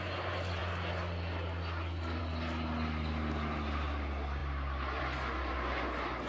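CP-140 Aurora's four Allison T56 turboprop engines and propellers droning in a low flypast, a steady deep propeller hum with a rushing wash above it. The pitch drops a little about halfway through as the aircraft passes.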